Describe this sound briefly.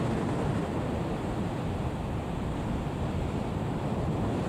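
Steady, loud rumbling noise of wind buffeting the microphone, mixed with the jet engines of a Boeing 737 MAX 8 running at low taxi power.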